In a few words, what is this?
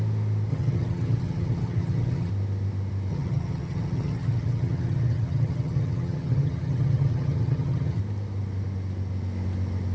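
light aircraft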